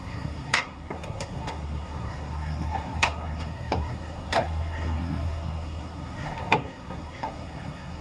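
Sharp metallic clicks of a box-end wrench and nut against the steel sawmill frame as a nut is started on a bolt by hand, a handful of them a second or two apart, over a steady low hum.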